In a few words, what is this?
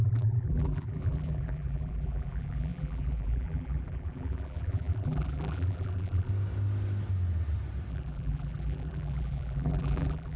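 vehicle engine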